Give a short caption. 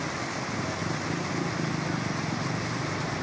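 A stream's water pouring over a small concrete ledge into a pool below.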